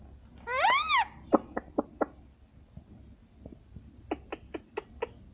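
Rose-ringed parakeet giving one drawn-out call that rises and then falls, about half a second in. Sharp clicks of its beak tapping follow: a few right after the call, and a quicker run of about six near the end.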